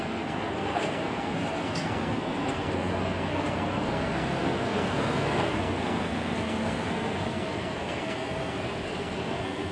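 Mercedes-Benz Citaro C2 Hybrid city bus running at a standstill: its diesel engine gives a steady low hum under an even rushing noise, swelling slightly about halfway through.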